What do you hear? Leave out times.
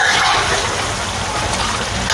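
Metal spoon stirring and scraping through fish curry in a large metal pot as it bubbles and fries down in its masala.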